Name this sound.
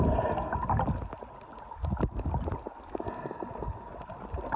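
underwater water noise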